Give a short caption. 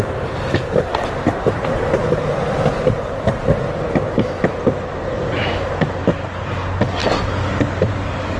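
Sector 9 longboard's wheels rolling steadily on a concrete sidewalk.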